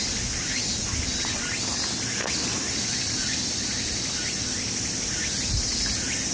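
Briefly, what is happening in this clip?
A chorus of insects buzzing in a steady, shrill high drone.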